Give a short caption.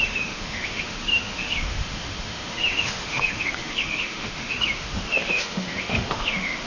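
A songbird singing runs of quick chirps in several phrases over a steady outdoor hiss, with a few sharp clicks.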